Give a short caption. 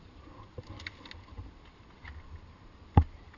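Stihl top-handle chainsaw running briefly.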